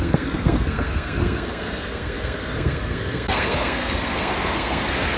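Wind buffeting the microphone with ocean surf washing on the beach. About three and a half seconds in, the hiss of waves breaking close by comes up sharply.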